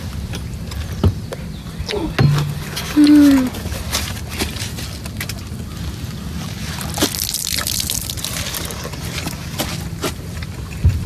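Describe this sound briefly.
Mostly quiet.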